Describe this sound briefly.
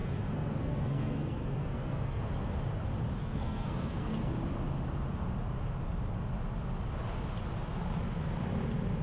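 Steady traffic noise heard from a mountain bike riding in city traffic: cars, vans and motorcycles running close by, with a low rush of wind over the action camera's microphone.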